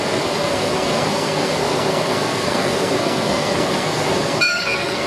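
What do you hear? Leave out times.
Steady machinery noise in a workshop.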